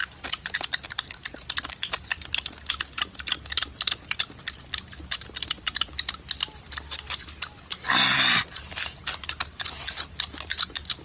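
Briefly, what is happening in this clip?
Chewing and crunching of fried snake pieces, close up: a steady run of small crisp clicks as the meat and bones are bitten and picked apart.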